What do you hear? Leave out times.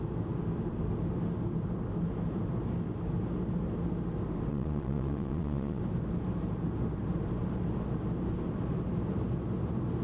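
Car driving at road speed, heard from inside the cabin: a steady engine hum with tyre and road noise.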